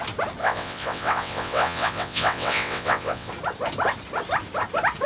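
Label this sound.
chukar partridge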